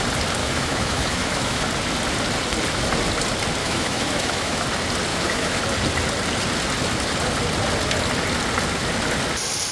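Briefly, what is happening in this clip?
A heavy hailstorm with rain: a dense, steady hiss and patter of hailstones pelting the pavement and parked cars.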